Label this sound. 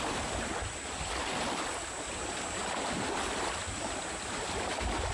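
lake waves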